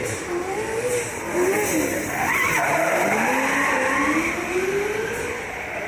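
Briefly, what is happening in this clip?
Drift car engine revving up and down again and again as the car slides, with tyres squealing.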